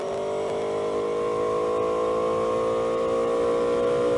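2015 Aprilia Tuono V4's V4 engine through a GPR Thunderslash exhaust, loud, pulling under acceleration. The engine note climbs steadily after a brief cut just after the start, then drops near the end as the bike shifts up.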